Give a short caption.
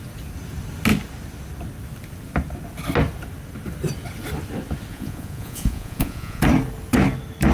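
A knife chopping through a raw chicken's legs and feet onto a wooden chopping block: scattered single chops.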